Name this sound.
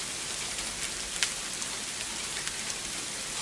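rain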